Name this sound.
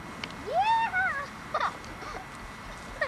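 vocal call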